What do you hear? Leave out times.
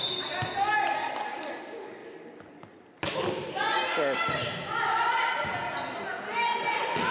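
Volleyball in a gym.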